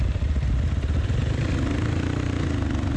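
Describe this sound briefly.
A Crossfire dirt bike's engine running low and steady at near-idle.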